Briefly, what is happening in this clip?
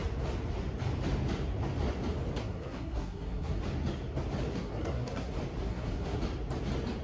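New York City subway train running by, its wheels clacking over rail joints in a long run of sharp clicks over a steady rumble.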